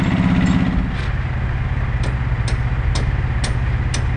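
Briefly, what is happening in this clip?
Large engine idling steadily.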